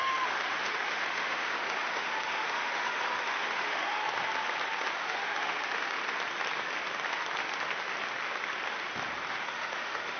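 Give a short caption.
Audience applauding with sustained clapping and a few voices calling out over it.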